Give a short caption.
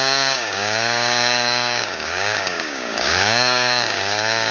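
Husqvarna two-stroke chainsaw ripping a pine log lengthwise into boards, running loud and steady throughout.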